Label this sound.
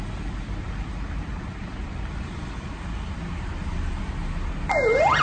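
siren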